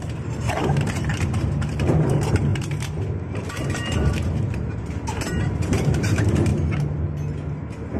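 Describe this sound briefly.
Factory machines in three cuts. First a twin-shaft metal shredder's cutter discs crunching metal pieces over a low motor hum.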